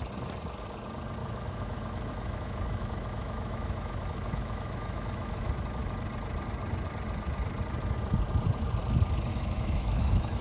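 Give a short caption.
Scania R450 tractor unit's Euro 6 diesel engine idling steadily. Occasional low buffets hit the microphone.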